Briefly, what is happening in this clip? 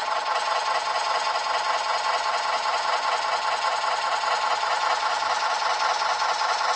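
Gauge 1 model steam-crane train running along the track, making a steady, fast mechanical rattle with a hiss over it.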